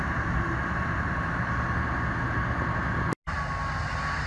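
Fire engines' diesel engines running at a fire scene: a steady low rumble with hiss. The sound cuts out for a moment about three and a half seconds in, and a thin steady whine is heard after it.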